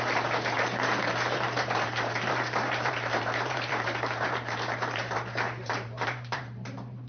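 Audience applauding: dense clapping from many people that thins out and dies away near the end.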